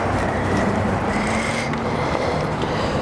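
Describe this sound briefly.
A motor vehicle's engine running amid outdoor traffic noise, its hum shifting in pitch a few times.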